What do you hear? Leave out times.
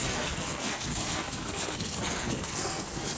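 Footsteps crunching in packed snow as a person walks along a snowmobile track, with clothing rustling.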